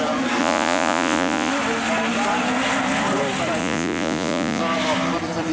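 Rallycross race cars running at speed on the track, several engines heard at once from across the circuit, their pitches wavering and overlapping as the cars accelerate and lift.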